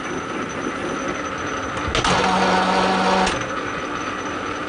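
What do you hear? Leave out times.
Metal lathe running, taking repeated screw-cutting passes on a multi-start thread in a brass workpiece.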